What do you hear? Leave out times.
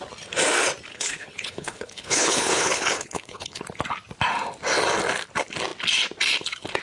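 Crackling and tearing of shells as large whole cooked prawns are pulled apart and peeled by hand. It comes as a run of small snaps and rustling bursts, with several louder bursts.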